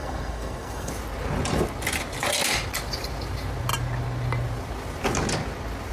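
Metal two-piece lids being set and screwed onto full glass Ball mason jars of milk: a sharp clink about two and a half seconds in, with smaller clicks and scrapes before and after it.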